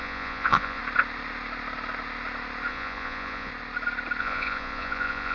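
A single sharp metal knock about half a second in, with a smaller one just after, as a steel axle shaft and bearing are handled on a workbench, over a low steady hum. Faint poultry calls in the background near the end.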